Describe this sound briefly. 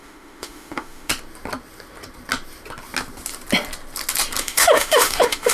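Trading cards being handled and slid through the hands, with scattered soft clicks.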